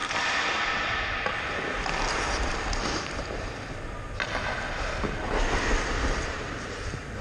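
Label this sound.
ice skates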